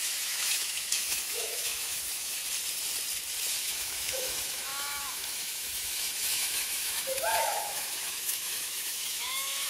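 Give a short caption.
A mixed flock of sheep and goats bleating now and then.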